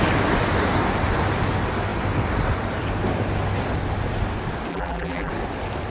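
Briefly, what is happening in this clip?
Ocean surf washing and breaking over shoreline rocks, with wind buffeting the microphone.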